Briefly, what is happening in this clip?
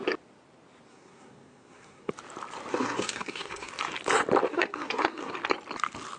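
Close-miked eating: a large burrito being bitten into and chewed, with many small sharp clicks of mouth and food.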